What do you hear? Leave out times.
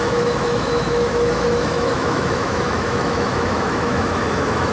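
MacNeil car wash blower dryers running: a loud rush of air over a steady motor hum.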